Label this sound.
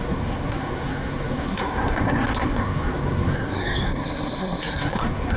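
computer keyboard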